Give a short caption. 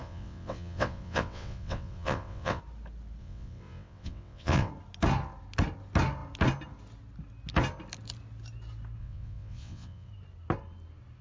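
Cleaver chopping raw chicken feet on a wooden chopping block.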